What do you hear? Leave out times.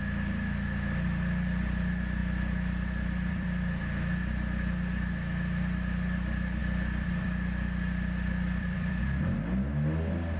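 Nissan SR20DET turbocharged four-cylinder idling steadily on freshly changed spark plugs, warming up so its air-fuel ratio can be read.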